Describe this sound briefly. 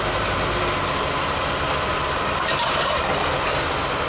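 Heavy machinery running steadily: the engine and hydraulics of a rail-mounted excavator with a chain-trencher boom.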